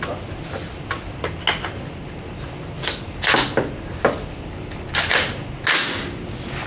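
Schmeisser AR-15 rifle being made ready: a series of sharp metallic clicks and clacks as the magazine is seated and the action is worked, with the loudest clack about five and a half seconds in.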